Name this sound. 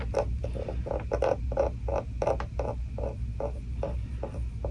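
dotting tool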